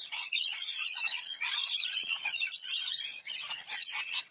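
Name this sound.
lorikeet flock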